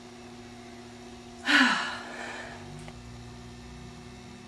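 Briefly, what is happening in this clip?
Steady electrical hum of room tone.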